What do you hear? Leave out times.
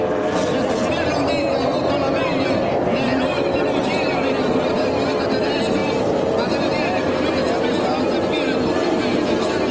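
Formula 2 racing powerboats' outboard engines running at high revs as the boats race past: a loud, steady whine whose pitch wavers.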